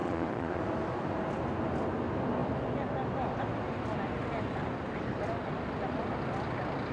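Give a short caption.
Lufthansa Boeing 747-8's four GEnx turbofan engines at climb power just after takeoff.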